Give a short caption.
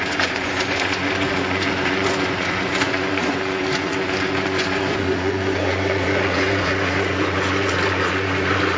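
Countertop electric blender blending lemon pieces and water.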